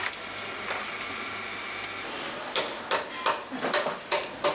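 Steady background noise, then from about halfway through a run of about eight sharp knocks, irregular at roughly three a second.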